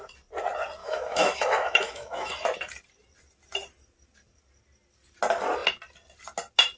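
A metal slotted spatula stirring watery khichdi in an aluminium pressure cooker, sloshing and scraping and clinking against the pot. Two spells of stirring are broken by about two seconds of silence in the middle; the second spell is sparser clicks and scrapes.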